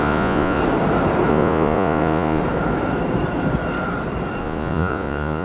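Jet engines of a Ryanair Boeing 737 running at takeoff power through the takeoff roll and lift-off: a steady rushing noise with a thin high whine held through it, easing slightly toward the end.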